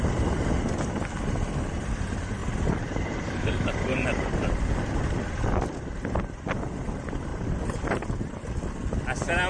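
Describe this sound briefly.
Steady rumble of a vehicle driving over a rough, dusty country road.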